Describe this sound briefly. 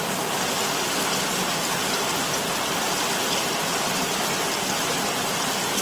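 Heavy rain falling in a steady, even hiss.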